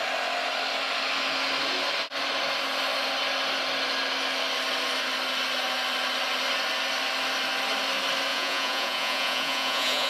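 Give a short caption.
Premacon Liebherr R956 RC hydraulic excavator working: a steady motor and hydraulic-pump whine blended with its onboard sound module's diesel engine sound.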